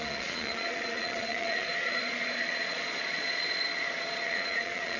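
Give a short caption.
Shark Rocket self-cleaning stick vacuum running with a steady motor whine.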